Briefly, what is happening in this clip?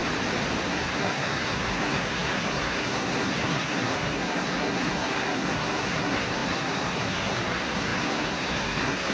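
Steady rushing of the Brooks River's white water at Brooks Falls, an even, unbroken wash of water noise.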